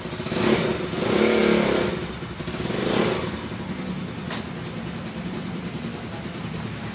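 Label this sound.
motorcycle engine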